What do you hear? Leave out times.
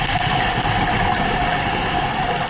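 Underwater ambience picked up by a submerged camera: a steady hum over a constant wash of water noise, with a few faint scattered clicks.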